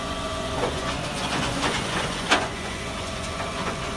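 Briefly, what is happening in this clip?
Side-loader recycling truck working at the kerb.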